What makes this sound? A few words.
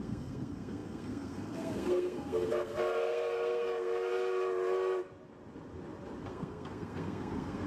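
steam train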